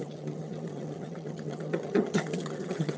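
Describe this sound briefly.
Fillet knife cutting into a crappie on cardboard.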